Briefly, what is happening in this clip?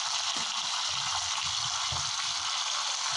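Whole round scad (galunggong) frying in hot oil in a pan: a steady sizzle with an occasional sharp pop.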